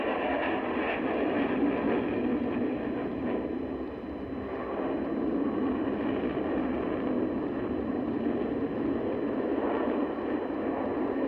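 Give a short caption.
Sukhoi Su-30 fighter's twin turbofan engines at high power as it flies overhead.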